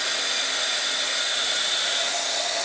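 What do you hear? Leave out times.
Electric heat gun running steadily, blowing hot air onto grey PVC conduit to soften it for bending.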